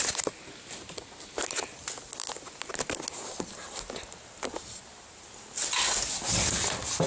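Handling noise from a phone being moved and propped up: scattered clicks, knocks and rustling, with a longer rubbing scrape about five and a half seconds in. The snowmobile engine is not running.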